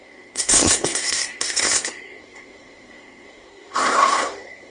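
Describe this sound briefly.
Stick (arc) welding.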